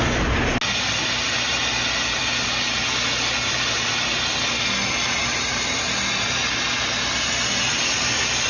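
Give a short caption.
Salon nano-mist steamer hissing steadily as it sprays fine mist into a shampoo bowl over the hair, a treatment given before dyeing.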